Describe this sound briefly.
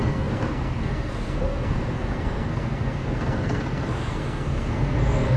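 Mercedes-Benz O405GN² articulated bus's diesel engine.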